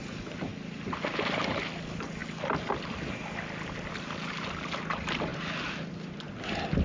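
Water splashing beside a fishing boat as a hooked bass is brought in, with two sharp knocks about two and a half seconds in and low thumps near the end, over a steady low hum.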